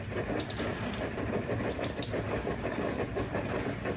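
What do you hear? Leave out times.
Popcorn kernels popping in quick, dense crackles over a steady hiss from the popper.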